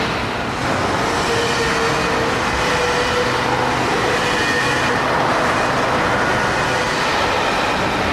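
Steady, dense mechanical din with a faint held hum running through it.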